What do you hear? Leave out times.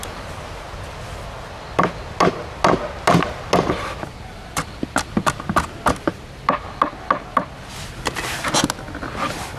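A blade chopping wood.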